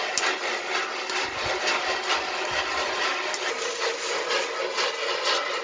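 Maize kernels roasting in a flat black metal pan over a wood fire, stirred and scraped with a stick: a steady dry rasping with many small ticks of kernels rattling against the pan.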